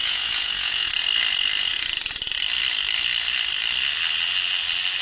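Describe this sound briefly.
Vintage Penn Senator 114H big-game saltwater reel being cranked by its handle.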